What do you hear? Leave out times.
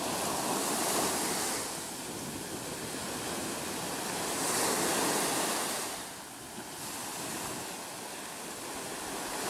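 Sea surf breaking and washing against shoreline rocks.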